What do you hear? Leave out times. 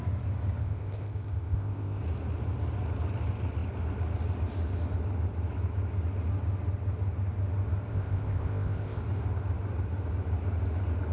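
A GE diesel-electric locomotive hauling a passenger train runs steadily with a deep, even rumble as it draws slowly toward and past the listener.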